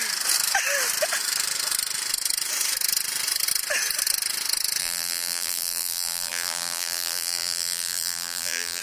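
Riding lawn mower's small engine running as it is driven across the grass, growing a little quieter near the end as it moves away.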